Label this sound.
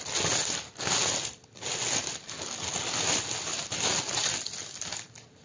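plastic bag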